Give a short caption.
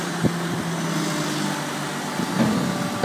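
Komatsu wheel loader's diesel engine running and changing pitch as it works, with several loud metal clanks as its direct-mount attachment engages and lifts a steel skip.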